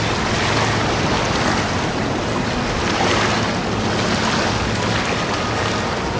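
Motor yacht cruising past: a steady low engine hum under the rushing wash of water from its hull.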